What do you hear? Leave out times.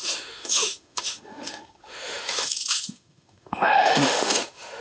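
Ice skimmer scooping slush and ice chips out of a freshly drilled ice-fishing hole: a run of irregular wet crunching scoops with water dripping and sloshing.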